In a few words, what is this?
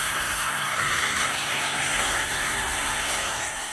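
jigsaw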